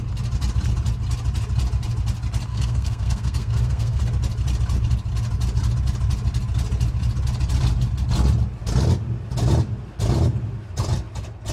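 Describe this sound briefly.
406 big-block Chevy V8 in a mud truck running loud and steady with a dense, rapid exhaust beat while its carburettor is being tuned.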